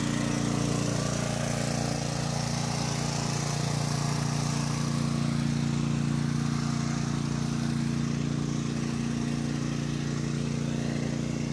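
Small gasoline engine of a portable generator running steadily at constant speed, an even engine hum throughout.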